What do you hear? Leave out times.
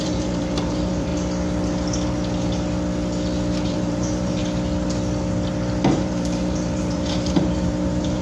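Submerged aquarium powerhead running with a steady electric hum, drawing tank water through a gravel-vacuum tube fitted with a polyfilter, with a constant sound of moving water.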